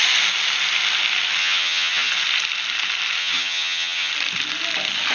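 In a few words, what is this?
frying food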